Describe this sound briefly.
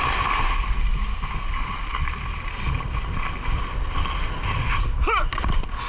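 Skis sliding and carving on packed snow, a steady hiss and scrape that swells and fades from turn to turn, with wind rushing over the microphone.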